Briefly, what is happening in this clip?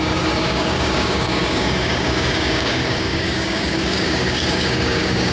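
Heavy construction machine working debris: its reversing alarm beeps over and over over the steady running engine.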